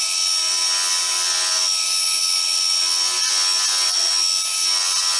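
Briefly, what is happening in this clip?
Buffing wheel spinning on a drill-press spindle with a steady motor whine, while a knife handle scale is pressed against it in passes to polish out sanding scratches with buffing compound.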